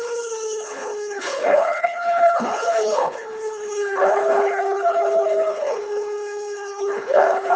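Boxer dog howling in one long, drawn-out howl held at a steady pitch, with wavering rises and falls of pitch over it, in answer to being coaxed to 'talk'. It breaks off with a short sharp sound near the end.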